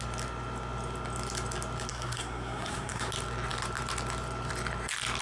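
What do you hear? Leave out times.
Plastic shrink wrap crinkling as it is peeled off an eyeshadow palette: scattered crackles.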